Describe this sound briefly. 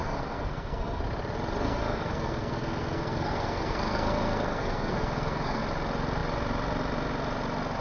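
Motorcycle riding at low speed through city streets: its engine running steadily under road and wind noise, with street traffic around it.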